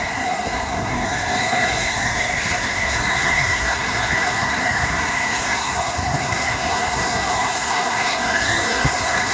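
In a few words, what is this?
steam train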